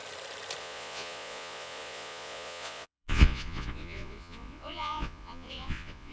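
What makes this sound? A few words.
sound effect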